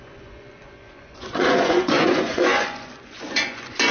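Stainless steel kitchen tongs and an egg ring clattering against the steel griddle plate and fryer of a burger griller: a run of metal clinks and knocks starting about one and a half seconds in, with two more near the end.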